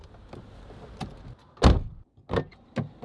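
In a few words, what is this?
car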